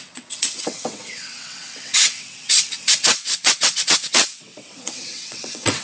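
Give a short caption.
Metal hand tools clicking and clattering against a Stihl MS 260 chainsaw during a hand-cut thread repair, in several quick bursts of sharp clicks, with a faint steady hiss between them.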